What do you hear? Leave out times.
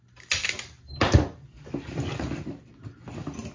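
Scattered clicks, taps and rustles of wire and small hand tools being handled against the plastic housing of a bug zapper.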